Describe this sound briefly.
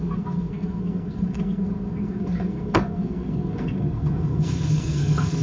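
Raw beef burger patties sizzling on a hot flat-top griddle.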